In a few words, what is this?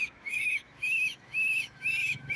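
myna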